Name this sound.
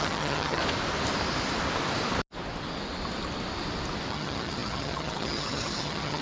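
waterfall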